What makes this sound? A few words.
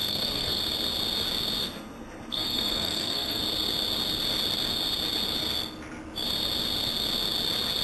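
cricket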